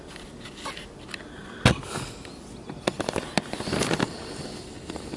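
Footsteps crunching over dry leaves and twigs while walking up to a paper target, an irregular series of crackles. About two seconds in there is one much louder sharp crack.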